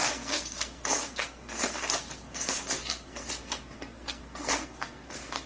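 Close-miked chewing and mouth smacking as green onion kimchi is eaten, many short irregular clicks and crunches.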